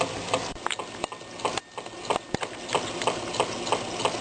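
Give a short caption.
Meccano Stirling engine running.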